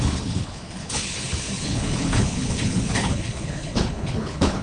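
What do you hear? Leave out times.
Cabin sound of a 2015 Hyundai BlueCity low-floor city bus under way: a steady low engine and road rumble, with a number of sharp knocks and rattles at irregular intervals.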